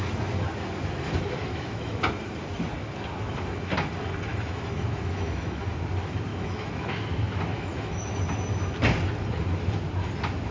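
Funicular railway car running downhill on its rails: a steady low rumble with sharp clicks every second or two, and a brief high squeal about eight seconds in.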